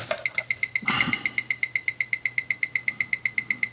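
Seiko 8L35 automatic movement ticking at its high beat of 28,800 beats per hour, an even eight ticks a second, picked up and amplified by a timegrapher. The ticks start about half a second in, with a brief rustle of handling around a second in. The rate they give is 11 seconds a day fast, with 290° amplitude and 0.2 ms beat error.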